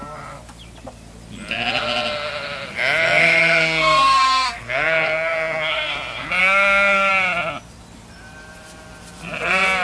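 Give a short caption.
A mixed flock of sheep and goats bleating.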